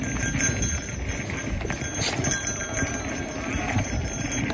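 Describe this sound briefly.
Mountain bike rolling along a dirt singletrack: knobby tyres rumbling on the packed dirt, with the bike rattling and clicking over the bumps and wind buffeting the microphone.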